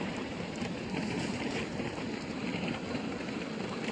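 Inline skate wheels rolling over asphalt, making a steady rolling noise.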